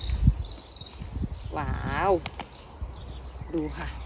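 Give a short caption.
A small songbird singing a quick trill.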